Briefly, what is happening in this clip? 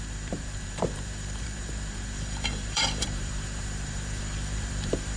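Light clicks and chinks of cutlery on a china plate as a man eats.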